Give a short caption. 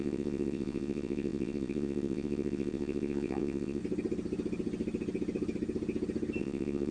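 A steady low machine hum that holds the same pitch throughout, with a few faint light clicks.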